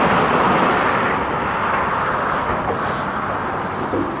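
A car driving past on the road, its tyre and road noise loudest at the start and slowly fading away.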